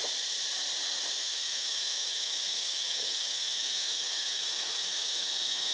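A steady, high-pitched drone from a chorus of forest insects runs unbroken throughout.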